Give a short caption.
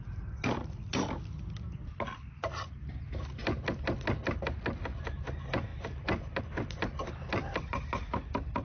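Meat cleaver chopping garlic on a wooden chopping block.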